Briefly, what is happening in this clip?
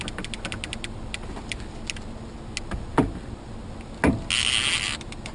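Fishing reel drag clicking and buzzing in short runs as a hooked salmon pulls line off, with a few sharp knocks.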